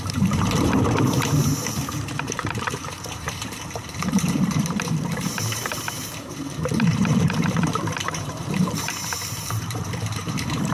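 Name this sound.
diver bubbles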